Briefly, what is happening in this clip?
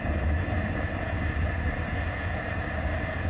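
Steady low wind rumble buffeting a GoPro camera's microphone as a bicycle coasts fast downhill.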